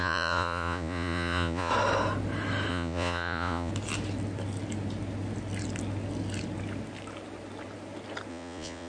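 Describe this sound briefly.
A person eating very spicy noodles.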